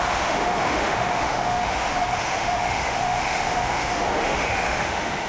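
Locomotive-hauled Mark 3 passenger train running through the station at high speed: a loud steady rush of wheels on rail with a steady whine, easing off near the end as it passes.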